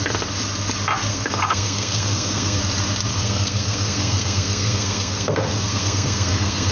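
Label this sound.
frying pan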